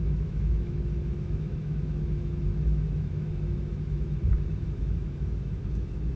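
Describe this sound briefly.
Airbus A320-214's CFM56 engines idling as the airliner taxis, heard inside the cabin: a steady low rumble with a hum.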